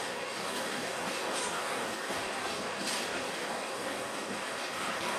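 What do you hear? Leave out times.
Freight train of tank cars rolling past, wheels clicking and rumbling on the rails.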